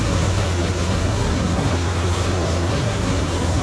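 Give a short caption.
Rice combine harvester at work, heard from on board: its engine and threshing machinery make a loud, steady drone with a constant low hum.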